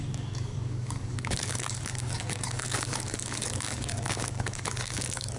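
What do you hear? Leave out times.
A dog chewing and crunching dry food in several crackly bouts.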